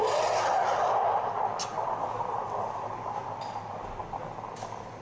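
Espresso machine steam wand steaming milk in a stainless steel pitcher: a loud hiss that starts suddenly, is strongest over the first second or so, then eases off gradually.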